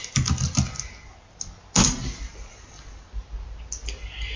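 Computer keyboard being typed on: a quick run of keystrokes, then one louder single keystroke about one and a half seconds in, followed by a few faint clicks.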